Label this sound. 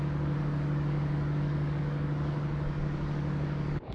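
machine hum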